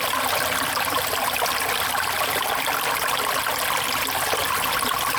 見學中心紙教堂, 桃米里 Puli Township - Aqueduct
Aqueduct, Flow sound
Zoom H2n MS+XY
Nantou County, Puli Township, 桃米巷52-12號, 19 May